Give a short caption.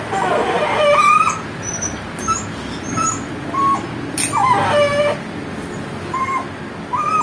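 Puppy whimpering and whining in short high cries, with a couple of longer drawn-out whines, while its freshly cropped ear is being stitched.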